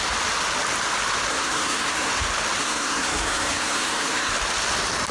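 Hot spring water flowing steadily over steaming, ice-crusted terraces, a soft even rush of water. Near the end a few loud knocks break in.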